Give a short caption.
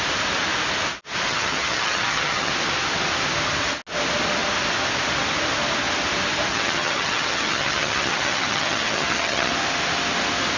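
Indoor waterfall pouring down a tall wall into a pool: a steady rushing of falling water.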